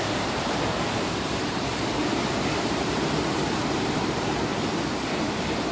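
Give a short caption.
Rollover automatic car wash machine at work: rotating brushes and water spray over the car make a steady rushing hiss.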